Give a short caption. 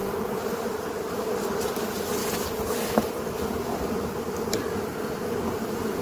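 Honeybee colony humming steadily from an open hive, with a few light clicks and knocks from wooden frames and a metal comb cage being handled.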